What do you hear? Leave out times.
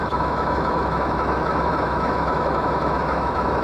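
Train noise on a station platform: a rushing rumble as a loco-hauled train pulls away.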